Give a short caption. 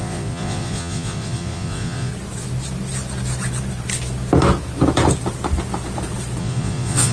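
Paper and card stock being handled, rubbed and pressed flat on a desk.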